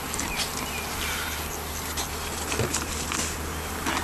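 Honeybees buzzing around an opened hive, with scattered light clicks and knocks of the wooden hive parts and frames being handled.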